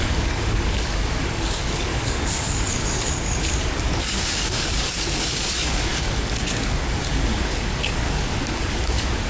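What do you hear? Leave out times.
Coarse salt being sprinkled over raw eels laid in a split bamboo tube.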